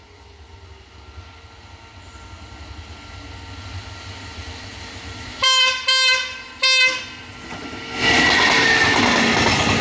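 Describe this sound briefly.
SRT crude-oil tank train hauled by a CSR U20 diesel locomotive: its rumble grows as it approaches.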